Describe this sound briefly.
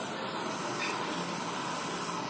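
Butane kitchen torch flame hissing steadily as it caramelizes the sugar top of a crème brûlée.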